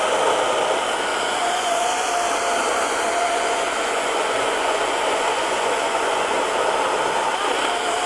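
EGO 56V brushless 16-inch chainsaw cutting steadily through a thick log, its chain running under load with the bucking spike dug in and levered. The motor is pushed just far enough that its speed starts to sag while the chain keeps moving and cutting big chips.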